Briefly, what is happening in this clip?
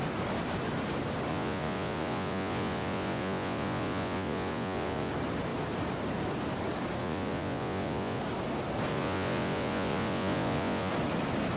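Whitewater rapids of a swollen mountain river rushing over boulders.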